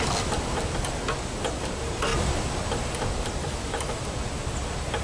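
Scattered light clicks and taps as hands work the throttle and governor-spring linkage on a lawn mower's small engine, which is not running, over a faint low rumble.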